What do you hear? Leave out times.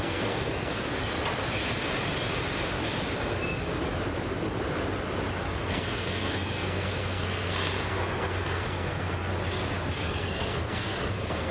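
Freight train rolling past close by with a steady low rumble, its wheels squealing on and off in high tones as they grind around the curve.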